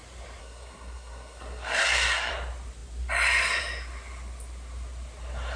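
Slow, deep breaths of a yoga breathing exercise, each a soft breathy hiss lasting under a second, three in all. A faint steady low hum lies underneath.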